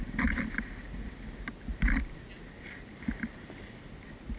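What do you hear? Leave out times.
Irregular scuffs and thumps of a ski boot and ski shifting in snow right at a body-mounted camera, with clothing rubbing.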